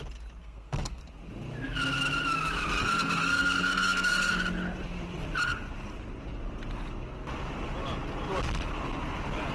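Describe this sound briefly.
Inside a police patrol car, the engine and road noise run throughout.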